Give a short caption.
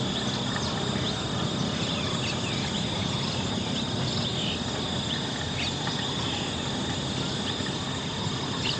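Outdoor ambience dominated by a steady, high insect drone, with scattered short, faint chirps.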